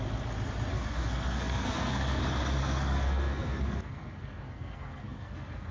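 An ambulance's engine and tyres passing close by, growing louder, then cut off abruptly a little over three and a half seconds in; a quieter steady low rumble follows.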